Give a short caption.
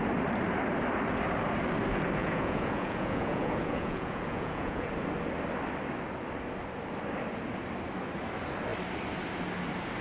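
Heavy jet airliner landing.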